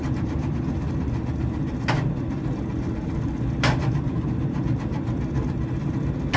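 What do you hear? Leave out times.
Double inverted pendulum rig.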